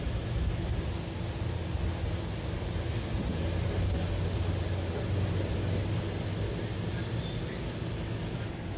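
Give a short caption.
A steady low hum and rumble from a running motor or engine.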